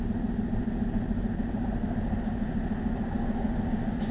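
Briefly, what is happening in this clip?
Aston Martin Vantage S convertible's engine idling steadily, with an even low pulse and no revving.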